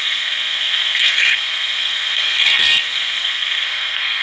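Spirit box, a radio sweeping rapidly through stations, hissing with steady static broken by two short, choppy bursts of radio sound, one about a second in and a louder one near three seconds.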